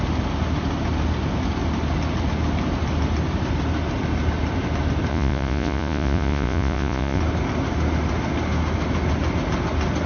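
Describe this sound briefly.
Combine harvester running steadily at working speed: its diesel engine and threshing machinery give a continuous loud mechanical din over a steady low hum.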